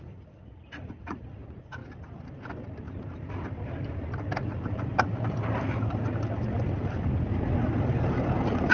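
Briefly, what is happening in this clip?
Sharp metal clicks of a screwdriver working the steel screws of an aluminium door hinge, scattered through.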